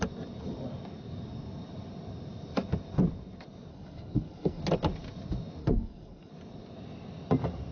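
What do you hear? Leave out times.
Scattered knocks, clicks and clinks of gear and containers being handled while making coffee, over a steady hum.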